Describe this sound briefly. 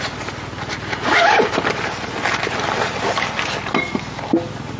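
Camping gear being unpacked from a zippered pouch: the zipper and rustling cloth.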